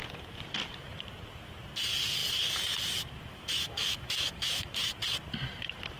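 Aerosol spray can hissing onto a steel rail: one long spray of just over a second, then a quick run of short spurts, about five a second. A few sharp clicks come first.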